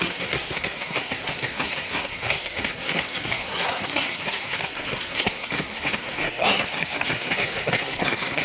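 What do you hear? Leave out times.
Many runners' footsteps slapping on an asphalt lane as a race pack streams past.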